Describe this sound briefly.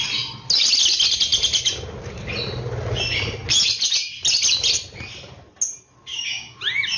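Budgerigars and lovebirds in an aviary calling constantly, a busy run of high-pitched squawks and chirps with a few brief pauses, mixed with wing flapping as birds fly across the cage.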